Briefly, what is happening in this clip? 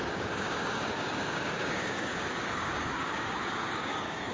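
Ocean surf breaking and washing up on the beach, a steady rushing noise.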